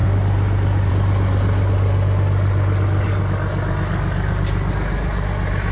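A loud, steady low engine hum, even throughout, with a faint click about two-thirds of the way in.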